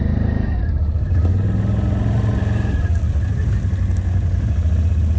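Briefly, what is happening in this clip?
Can-Am Outlander ATV engine running steadily close by, its engine speed shifting slightly now and then.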